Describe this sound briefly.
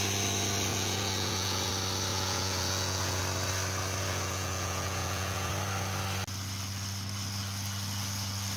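Brush cutter engine running steadily at high speed while its spinning head mows through grass and weeds.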